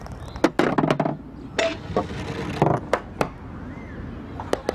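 A string of sharp clicks and knocks, with a few short, noisier bursts in between.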